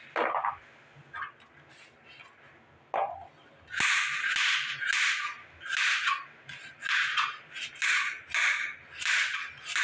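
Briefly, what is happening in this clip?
Knife slicing a raw carrot on a plastic cutting board.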